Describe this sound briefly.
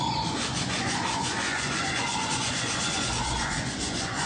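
Cotton bud rubbing graphite pencil shading on drawing paper to blend it: a faint, soft rubbing in short repeated strokes.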